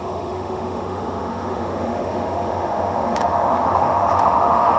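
A steady low engine hum runs throughout, with the tyre and engine noise of an approaching vehicle growing louder toward the end. A couple of faint clicks fall in the middle.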